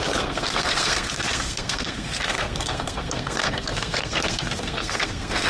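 A large sheet of paper rustling and crinkling as it is handled, with many quick crackles.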